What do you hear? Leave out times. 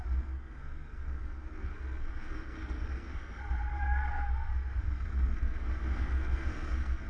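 Yokohama touring tires on a stock 2001 Cadillac Seville squealing briefly in the corners of an autocross course, several times.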